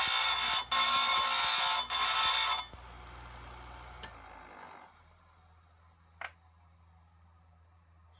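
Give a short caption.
Dressing stone held against the spinning abrasive wheel of a Power Fist bench-mounted chainsaw chain grinder: a loud, steady, high-pitched grinding with a few brief breaks, cleaning glazing off the 1/8 inch wheel.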